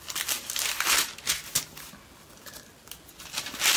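Paper rustling and crinkling in a few short bursts, the loudest one near the end.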